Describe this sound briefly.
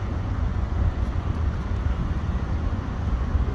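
Steady low rumble of outdoor city background noise, with no distinct events.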